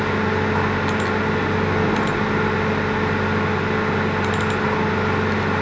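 Steady low hum and hiss of the room and microphone, with a few faint computer-mouse clicks.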